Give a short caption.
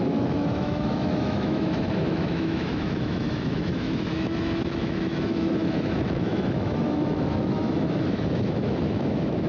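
Sport motorcycle engine running hard at high revs, holding a fairly steady note that climbs and eases a little with the throttle.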